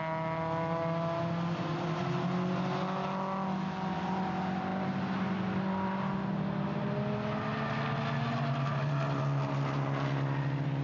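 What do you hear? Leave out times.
Nissan S15 Silvia's engine being driven hard around a short circuit. The note holds mostly steady.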